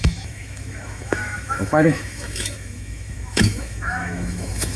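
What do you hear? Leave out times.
A few sharp knocks.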